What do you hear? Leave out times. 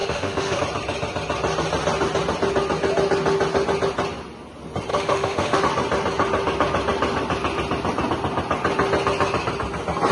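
Tata Hitachi crawler excavator's diesel engine running under load as the bucket digs and lifts soil.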